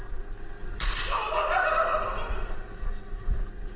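A sharp crack of airsoft gunfire about a second in, with a second one right behind it, followed by a short shout lasting about a second, over the low rumble of a player moving.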